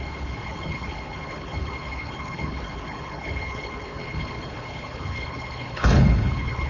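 Belt-type optical color sorter running: a steady machine hum with a thin, high, steady whine over a low rumble. A single loud thump comes about five and a half seconds in.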